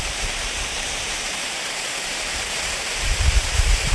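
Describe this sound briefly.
Gaoo F25 Multicolor firework fountain burning with a steady hiss of spraying sparks.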